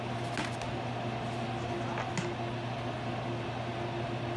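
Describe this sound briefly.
Steady mechanical hum of commercial kitchen equipment.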